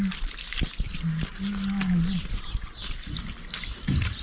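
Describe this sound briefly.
Rough stones clicking and knocking as they are set in place by hand.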